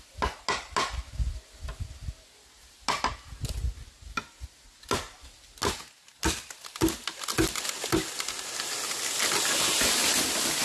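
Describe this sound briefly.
Machete chopping green bamboo: a string of sharp, irregular cutting strokes.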